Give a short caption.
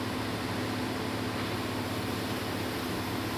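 Band sawmill running steadily, a continuous loud machine drone.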